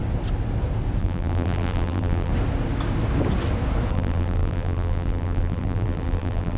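Steady rumble of a large car ferry under way, with wind on the microphone and the rush of the sea.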